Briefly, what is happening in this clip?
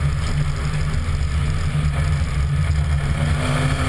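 Vauxhall race car's engine at speed, heard from a camera mounted on the outside of the body, its pitch rising and falling over and over as it accelerates and eases off, over a steady rushing noise.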